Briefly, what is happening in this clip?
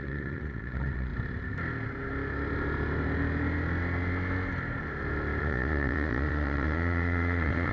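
Motorcycle engine heard from the rider's position as it pulls away from a stop and runs along a road, its pitch climbing through each gear and dropping back at the shifts, over a steady rush of wind.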